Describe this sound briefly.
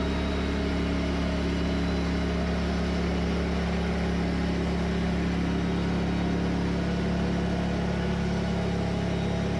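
Wood-Mizer LT40 band sawmill running under load, its engine and band blade cutting a lengthwise board off a large white cedar log. The sound is steady.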